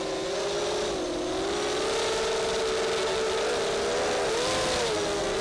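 Racing quadcopter's four Lumenier 2206 2000 kV brushless motors spinning HQProp 5x4.5 bullnose props on a 4S battery: a loud, steady buzzing whine whose pitch dips and rises several times as the throttle changes.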